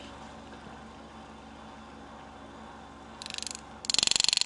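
Pneumatic power-assist engraving handpiece hammering a graver into metal with a fast, even rattle: a short burst about three and a half seconds in, then steady fast hammering from about four seconds in. Before that only a faint steady hum.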